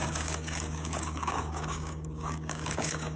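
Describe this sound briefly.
Honeycomb kraft-paper packing wrap crinkling and rustling as a hand digs through it inside a cardboard shipping box, with small knocks of bottles and tubes.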